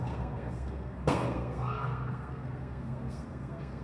Radio Rijeka, Rijeka, pedestrian passage
Pedestrian passage across/below building of Radio Rijeka.
1 June 2009, 18:20